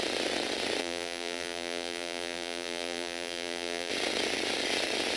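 Lego Technic 8043 motorized excavator's small electric motors and plastic gear trains running steadily as the boom and bucket arm move, an even mechanical whirring of gears.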